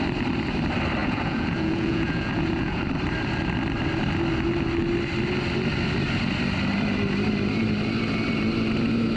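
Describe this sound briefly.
Oval-track race car engine heard from the car's onboard camera, running hard at full race pace.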